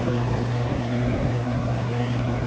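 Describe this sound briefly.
Steady background noise of a large airport terminal hall, dominated by a constant low hum.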